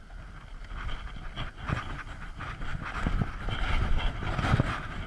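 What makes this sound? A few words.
outboard motor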